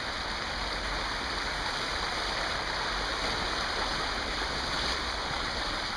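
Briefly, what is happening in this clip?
Small river rushing steadily where water spills past a low drop.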